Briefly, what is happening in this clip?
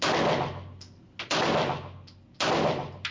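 SPS 9mm 2011-pattern pistol fired at a steady pace.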